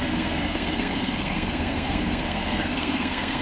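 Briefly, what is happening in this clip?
UH-60 Black Hawk helicopter running steadily on the ground with its rotors turning: a rapid, even rotor beat over the steady run of its turbine engines.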